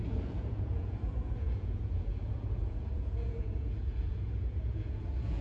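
New York City subway train running through the station, a steady low rumble.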